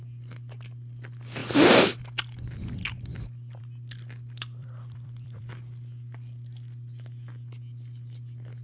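A person eating a sandwich close to the microphone: a loud crunch about one and a half seconds in, then quieter chewing with scattered small mouth clicks, over a steady low hum.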